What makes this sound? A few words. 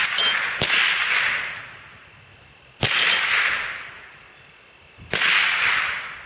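rifle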